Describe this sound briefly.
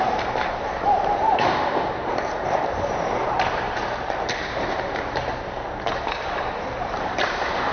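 Ice hockey play: skate blades scraping and cutting the ice, with frequent sharp clacks of sticks and puck and players shouting now and then.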